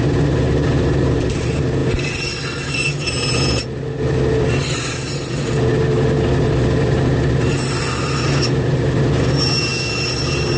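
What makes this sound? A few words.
bandsaw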